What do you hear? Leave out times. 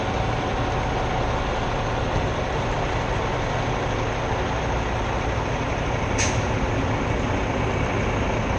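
Freightliner Cascadia semi truck pulling a trailer slowly, its diesel engine running with steady road and wind noise on a microphone mounted outside the cab.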